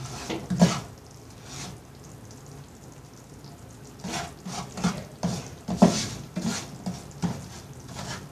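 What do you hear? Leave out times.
Wooden spatula stirring and scraping lumps of jaggery as they melt in ghee in a non-stick frying pan over a low flame, in irregular strokes with a faint sizzle underneath.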